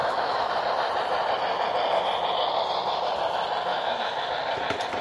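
HO scale model train rolling along the layout's track, growing louder toward the middle and easing off as it passes.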